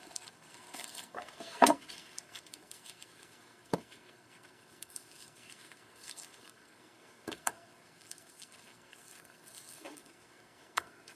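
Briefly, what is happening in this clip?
Scattered soft clicks, taps and rustles of gloved hands and a fillet knife working frozen squid on a plastic cutting board, as the ink and innards are pulled out and the tubes are slit.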